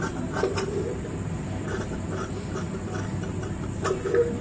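Dressmaking shears snipping through fabric in a few short, separate cuts, trimming close along a stitched seam.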